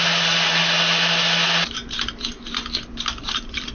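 Handheld angle grinder with an abrasive disc grinding steel, rounding over the sharp point of a Kafer bar bracket; it runs steadily and stops just before two seconds in. A series of light clicks and taps follows as the parts are handled.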